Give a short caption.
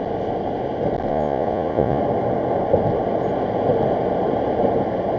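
Steady road and tyre noise of a car at highway speed, heard inside the cabin.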